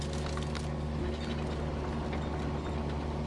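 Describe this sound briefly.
Excavator's diesel engine running steadily as the bucket drags and pushes brush.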